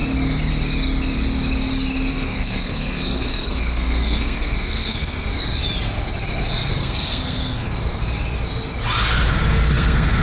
土地銀行台南分行, West Central Dist., Tainan City - Swallow
Early morning street, Swallow, Bird sound, Traffic sound
臺南市, Taiwan, 5 October 2019